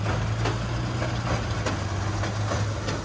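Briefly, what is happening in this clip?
Case IH LB334R large square baler at work behind a tractor: the tractor engine's steady drone with the baler's mechanism clattering and knocking continuously as it picks up and packs hay.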